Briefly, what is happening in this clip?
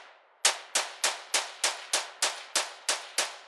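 AR-15 rifle in 5.56/.223 firing.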